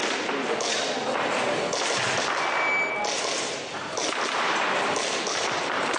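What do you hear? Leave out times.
Airsoft pistol firing quick strings of sharp shots, echoing in a large indoor hall.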